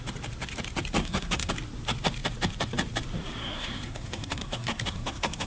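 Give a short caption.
Felting needle stabbing repeatedly into wool on a felting mat.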